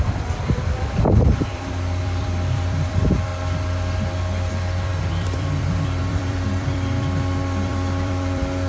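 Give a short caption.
Peugeot 207 CC's electric folding hard-top closing.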